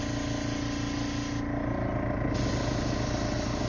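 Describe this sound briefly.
Small-cup PointZero gravity-fed airbrush spraying paint, a steady hiss of air over a steady hum.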